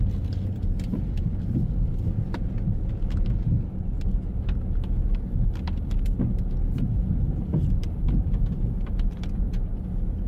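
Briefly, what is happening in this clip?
City street traffic: cars passing with a steady low rumble, and an engine humming in two stretches, with scattered light clicks over it.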